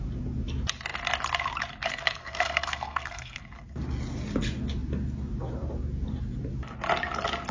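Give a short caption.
Close-miked wet eating sounds: giant cookies soaked in milk being bitten and chewed, squelching and dripping.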